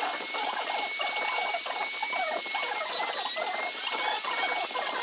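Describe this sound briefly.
Handheld electric rotary carving tool whining steadily at high speed while its bit scrapes and grinds into the wood in quick rasping strokes.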